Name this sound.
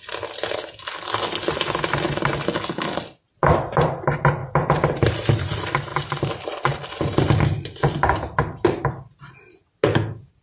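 pouring and stirring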